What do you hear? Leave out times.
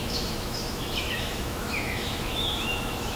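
A dense chorus of many small birds chirping and singing over a steady background hiss and low rumble.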